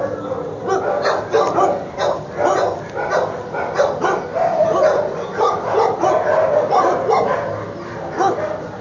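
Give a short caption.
Many dogs in a shelter kennel barking and yipping at once, a dense, unbroken din of overlapping barks.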